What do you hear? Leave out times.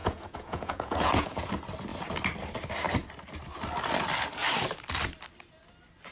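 A cardboard trading-card blaster box being torn open by hand and its foil packs handled.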